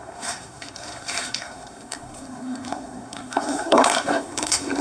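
Light rustling and clicking of plastic toy packaging being handled, with a louder rustle about three and a half seconds in.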